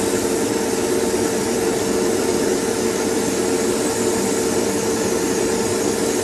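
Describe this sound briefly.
Siphon-feed airbrush spraying paint.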